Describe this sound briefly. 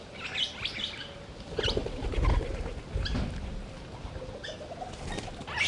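African starlings calling faintly: a scattered run of short, sharp chirps and whistles, several in quick succession at times.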